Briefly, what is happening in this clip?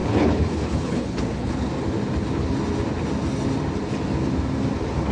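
Dodge M37 truck's flathead six-cylinder engine running as the truck is driven over dirt, a steady low drone whose pitch shifts a little now and then.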